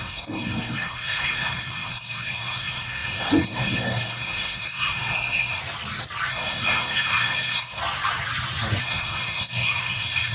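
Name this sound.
bird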